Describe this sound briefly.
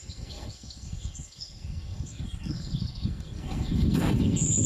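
Small birds chirping and singing in quick runs of high notes over a low rumbling noise.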